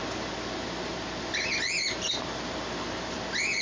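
Red fox kit giving short, high-pitched squeaky whines: a cluster of rising-and-falling calls about two seconds in, and another near the end.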